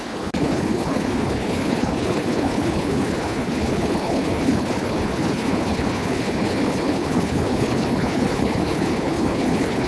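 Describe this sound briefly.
River rapids rushing over rocks.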